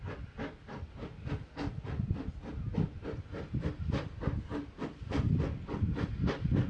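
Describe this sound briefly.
Steam locomotive (Sri Lanka Railways B2B No. 213) working toward the camera, its exhaust chuffing in a fast, even rhythm that grows steadily louder.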